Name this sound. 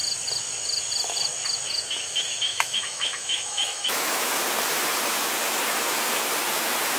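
nature ambience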